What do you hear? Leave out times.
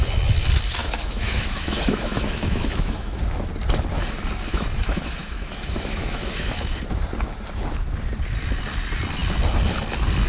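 Mountain bike being ridden down dirt singletrack: wind buffeting the microphone and tyres rolling on the trail, with scattered knocks and rattles from the bike.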